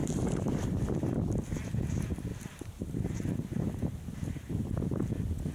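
Wind buffeting the microphone in gusts, a loud uneven low rumble.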